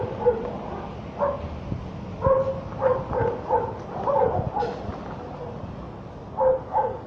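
A small dog whining and yipping in short, high calls, coming in several quick bursts with short pauses between.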